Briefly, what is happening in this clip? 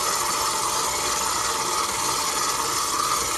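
KitchenAid stand mixer running steadily on low speed (setting 2), its motor giving a constant whine as the dough hook works newly added flour into bread dough in the steel bowl.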